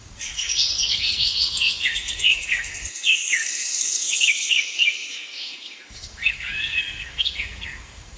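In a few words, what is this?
birds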